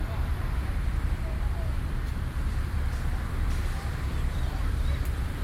in the Park, Mother and child, Zoom H4n+ + Soundman OKM II
New Taipei City, Taiwan, 28 June 2012, ~16:00